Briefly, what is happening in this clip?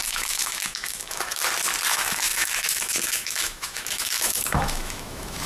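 Parchment baking paper crinkling and rustling as it is wrapped tightly around a rolled sponge cake and its ends are twisted shut.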